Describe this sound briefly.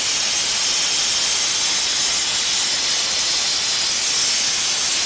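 CNC plasma torch, fed by a 300 A plasma source, cutting through steel plate: a loud, steady hiss that does not change or break.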